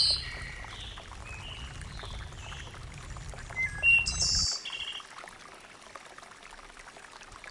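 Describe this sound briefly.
Wild birds chirping and calling at intervals over a steady outdoor hiss.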